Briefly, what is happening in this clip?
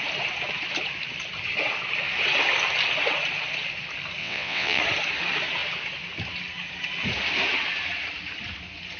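Small waves washing and lapping at the water's edge.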